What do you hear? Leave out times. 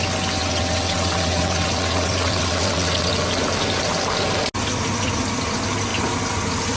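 Steady rush of running water, like a kitchen tap, with two very brief breaks.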